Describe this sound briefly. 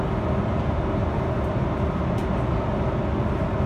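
New York City subway train running, a steady rumble heard from inside the car.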